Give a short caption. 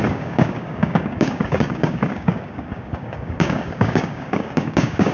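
Aerial fireworks display.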